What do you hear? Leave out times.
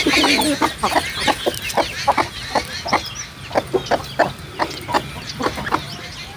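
Chickens calling.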